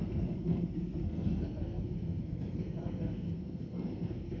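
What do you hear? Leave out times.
Airliner cabin noise on the approach to landing: a steady low rumble of jet engines and airflow heard from inside the cabin.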